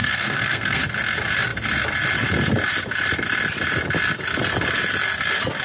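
Manual chain hoist being hauled hand over hand to lift a truck gearbox, its chain rattling through the block with irregular ratchet clicks. A dull knock about two and a half seconds in.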